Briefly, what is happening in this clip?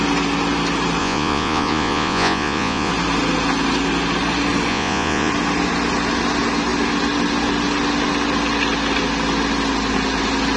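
Caterpillar E120B hydraulic excavator's engine running steadily under working load while it digs and swings.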